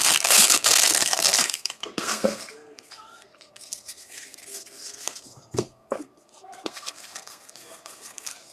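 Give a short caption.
Foil trading-card pack wrapper being torn open.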